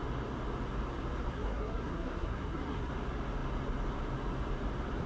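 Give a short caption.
Car cabin road noise: a steady low engine and tyre rumble as the car pulls away from a near stop and speeds up to about 30 mph.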